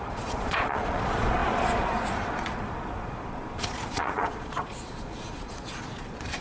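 Pages of a large photobook being turned by hand, twice. Each turn gives a sharp paper snap, the first about half a second in and the second about three and a half seconds in. The first is followed by a swishing brush of the page lasting a couple of seconds.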